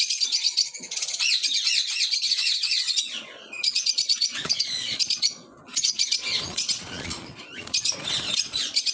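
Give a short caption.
A flock of caged lovebirds chattering and squawking without pause, a dense shrill chorus broken by a few brief lulls.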